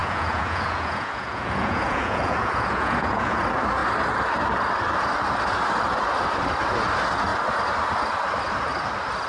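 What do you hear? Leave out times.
Helicopters flying overhead, their rotors beating steadily and slowly fading.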